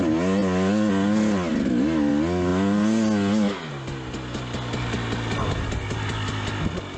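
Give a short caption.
2017 Husqvarna TE 250 two-stroke enduro engine under load. It starts at a low idle.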